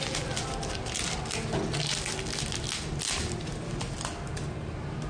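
Paper and plastic wrapping crinkling and crackling as hands unwrap a package, in irregular sharp crackles that thin out over the last two seconds.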